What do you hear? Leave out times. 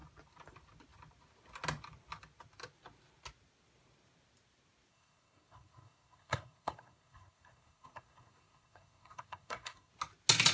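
Small clicks and taps of a screwdriver and fingers working screws and plastic and metal parts in a laptop's drive bay.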